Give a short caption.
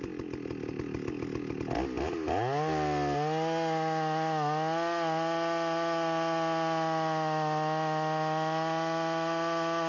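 Two-stroke chainsaw with a 36-inch bar and full-chisel chain, revved up and down several times.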